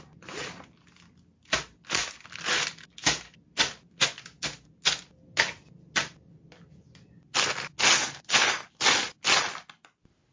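A cardboard box of building bricks being opened and its sealed plastic parts bags handled. It makes a string of sharp crackling rustles about one or two a second, with a few longer crinkles near the end, then stops.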